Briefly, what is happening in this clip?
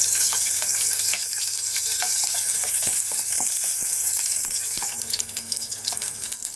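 Onion pieces sizzling in hot oil in a nonstick frying pan, with a wooden spatula tapping and scraping as it stirs.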